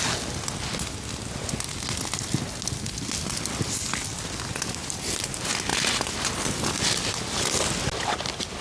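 Wood campfire crackling, with irregular sharp pops of burning sticks over a soft hiss; the loudest pop comes about three-quarters of the way through.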